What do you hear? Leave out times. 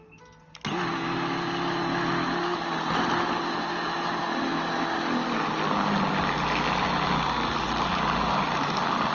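Handheld immersion (stick) blender motor running steadily while blending thick cooked condensed milk to smooth out its lumps.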